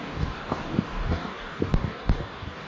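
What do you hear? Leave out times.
Horse's hooves walking on a dirt track: a continuous run of short, irregular thuds and clicks over a light rustle.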